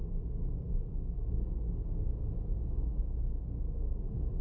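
Nissan Fairlady Z (Z33) with a VQ35DE V6 and HKS SSM aftermarket exhaust, cruising steadily, heard from inside the cabin. It is a steady low drone of engine, exhaust and tyre noise that holds one pitch throughout.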